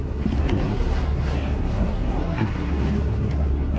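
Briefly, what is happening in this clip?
A fishing boat's engine running with a steady low hum, under wind and sea noise.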